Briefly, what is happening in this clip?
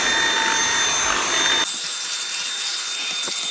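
Dyson V7 Animal+ cordless vacuum running with its mini motorised brush head on stair carpet: a steady high-pitched whine over a rushing noise.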